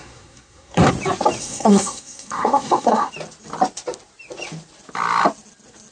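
Broody hen clucking in a run of short calls, after a single knock about half a second in.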